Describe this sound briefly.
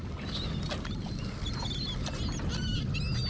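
Many birds calling at once, a busy chatter of short whistled chirps and squeals, over a low steady rumble.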